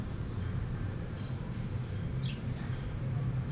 獅潭鄉文化會館, Miaoli County - small Town
small Town, The sound of birds, traffic sound, Binaural recordings, Sony PCM D100+ Soundman OKM II